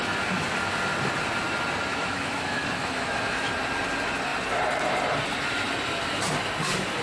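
Model train running on a layout's track, a steady rumbling hum over room noise, with a brief louder swell about five seconds in and several sharp clicks near the end.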